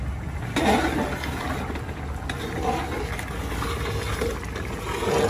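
Outdoor propane burner running under a large covered pot of simmering liquid: a steady low rumble with a hiss above it.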